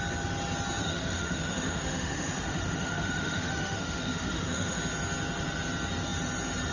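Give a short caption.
Helicopter turbine engines running steadily at close range: a loud, even rushing noise with a high turbine whine held on several steady tones.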